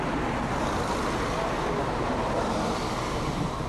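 Backhoe loader's diesel engine running steadily.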